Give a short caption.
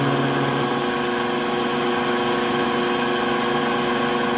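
Milling machine running, its cutter milling along the edge of steel plate clamped in a vise: a steady mechanical hum made of several held tones.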